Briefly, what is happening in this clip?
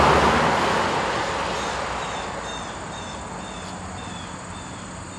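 Insects chirping in a steady repeating rhythm.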